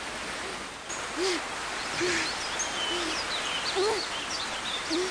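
Outdoor ambience of calling birds: a short, low, arching hoot repeats about once a second, with scattered higher chirps and whistles over a steady rushing hiss.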